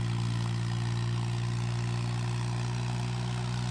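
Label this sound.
tractor engine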